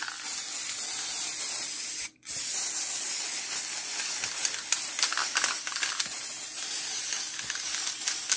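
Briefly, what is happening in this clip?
Aerosol spray-paint can hissing as black paint is sprayed: a run of short bursts.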